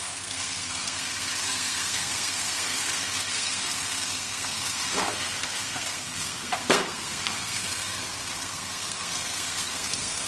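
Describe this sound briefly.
Shimeji mushrooms sizzling in oil in a frying pan as they are stirred and tossed with a wooden spatula and chopsticks. A few sharp knocks of the utensils against the pan break the steady sizzle.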